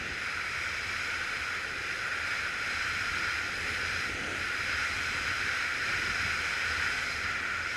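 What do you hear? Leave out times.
Steady wind rushing over a helmet-mounted camera's microphone in parachute canopy flight, a hiss over a low buffeting rumble.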